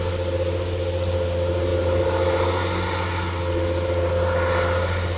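John Deere 7830 tractor's six-cylinder diesel engine running steadily under load while it pulls a five-shank Bisson ripper through the soil.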